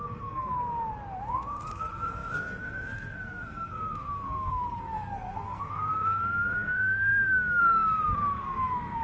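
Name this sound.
fire engine siren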